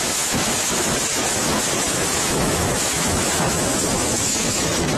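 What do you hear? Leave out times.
2010 Yamaha R1's crossplane inline-four engine pulling away in first gear.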